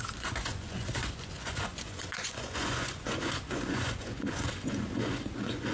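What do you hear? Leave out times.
Close-miked chewing and crunching of ice blocks coated in matcha powder: a dense, continuous run of crackles and crunches.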